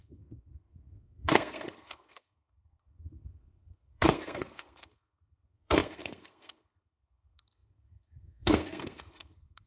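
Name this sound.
shotgun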